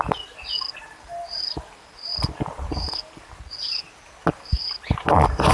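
An insect chirping steadily, one short high chirp about every two-thirds of a second. Louder scuffing noise comes in about four and a half seconds in and again just after five seconds.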